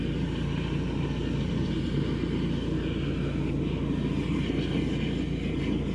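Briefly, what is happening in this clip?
High-pressure drain jetter's engine and pump running steadily at working speed while its jet hose is fed into the drain line.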